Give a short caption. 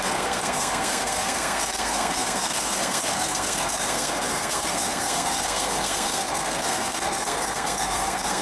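Beaver 8S stationary pipe bevel machine running.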